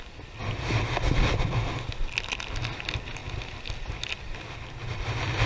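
Seaside ambience off the rocks: wind rumbling on the microphone over the wash of the sea, with a few faint clicks scattered through.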